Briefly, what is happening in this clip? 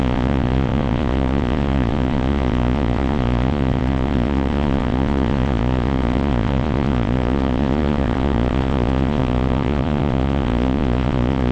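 Cub Cadet 2554 garden tractor's engine running steadily under load while mowing with its mower deck engaged, a constant drone with a slow, regular throb in its low hum.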